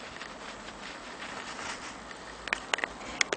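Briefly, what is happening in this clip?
Steady low hiss.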